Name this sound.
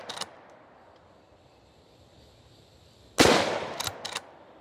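rifle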